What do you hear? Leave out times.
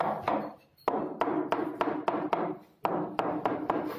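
Hammer knocking a plastic-wrapped panel into a kitchen counter's frame.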